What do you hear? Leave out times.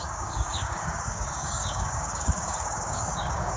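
Insects buzzing in a steady, high-pitched chorus.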